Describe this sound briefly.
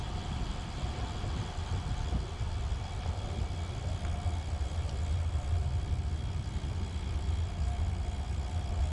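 Steady low rumble of wind and road vibration on a bicycle-mounted camera riding along a city street, with traffic noise mixed in.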